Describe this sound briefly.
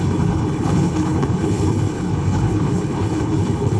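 Steady low rumbling background noise with a few sharp clicks.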